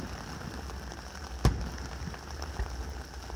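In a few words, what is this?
fireworks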